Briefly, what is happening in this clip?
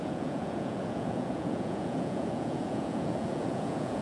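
Heavy storm surf breaking along the shore.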